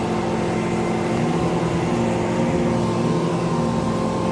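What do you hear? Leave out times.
Motorboat engine running steadily at cruising speed, a loud constant drone with several steady tones.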